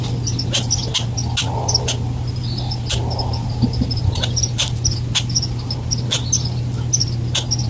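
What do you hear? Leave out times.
Squirrel sounds.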